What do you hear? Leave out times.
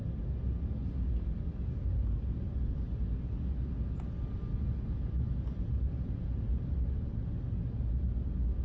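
Steady low rumble of engine and airflow noise inside the cabin of an Embraer jet airliner on final approach, with a faint steady whine over it.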